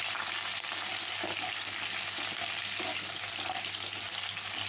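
Hot oil sizzling in a non-stick kadhai as chopped green chillies and curry leaves fry in a tempering of mustard seeds and cumin, with scattered small pops. A wooden spatula stirs and scrapes across the pan.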